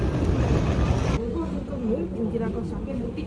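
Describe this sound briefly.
Hard-shell rolling suitcase being pulled.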